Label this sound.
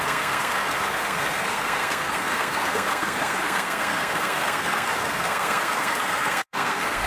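rain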